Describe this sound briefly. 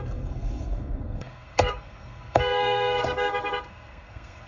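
Toyota car horns pressed from inside the cabin, several different cars in turn: a run of short honks and taps, many sounding as two notes together.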